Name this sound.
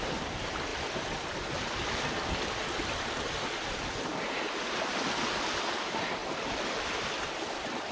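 rushing water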